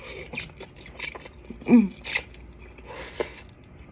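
A person eating instant noodles: several short slurps and mouth noises as a forkful of noodles is sucked in and chewed, the longest slurp coming in the second half, with a brief 'mm' about halfway through.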